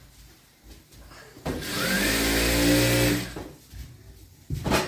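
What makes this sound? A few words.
electric motor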